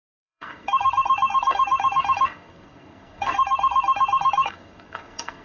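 Corded office desk telephone ringing: two rings of rapid warbling trill, starting about half a second in, the second ring a little shorter. A couple of sharp clicks follow as the handset is lifted to answer.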